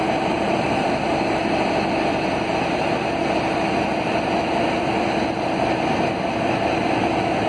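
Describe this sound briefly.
V/Line N class diesel-electric locomotive idling at a standstill, a steady engine hum with one held tone.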